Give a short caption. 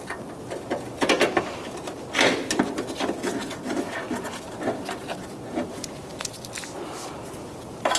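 Mounting bolts being set into a steel battery tray and started by hand: scattered metal clicks and short bursts of quick rattling ticks with quiet gaps between.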